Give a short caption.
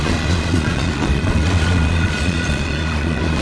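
Double-stack intermodal container train rolling past.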